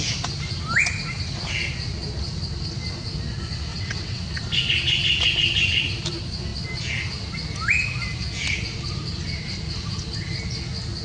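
Wild birds calling: two short rising whistles and a rapid trill, over a steady high-pitched pulsing insect drone.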